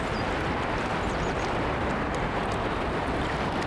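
Steady wind noise buffeting the microphone over choppy sea water, with faint small ticks above it.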